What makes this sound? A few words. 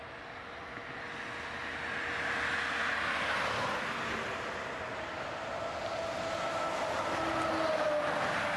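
vehicle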